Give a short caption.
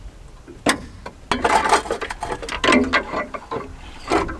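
Hand tools clinking and knocking on car parts.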